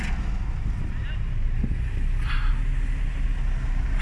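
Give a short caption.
Car driving along a paved highway, heard from inside the cabin: a steady low rumble of engine and tyre road noise, with a few brief swells of hiss.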